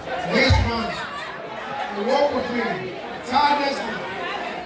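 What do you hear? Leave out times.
Indistinct talk and chatter of several people, echoing in a large hall.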